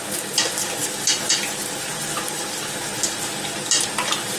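Wire whisk stirring a thick butter-and-flour sauce in a stainless steel saucepan over a steady low hiss, with the wires clicking sharply against the pot's side now and then, about six times.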